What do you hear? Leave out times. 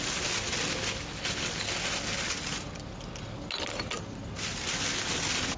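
Food sizzling on a mookata grill pan: a hissing, crackling sizzle in two stretches that start and stop abruptly.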